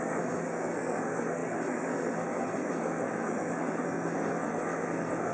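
Super Decathlon's four-cylinder Lycoming engine and propeller running at a steady drone in flight, heard from inside the cockpit, with a constant low hum under it.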